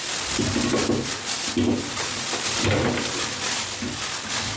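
Plastic bag rustling and crinkling as raw duck wings are shaken out of it into a steel wok, with a few soft thuds as they land.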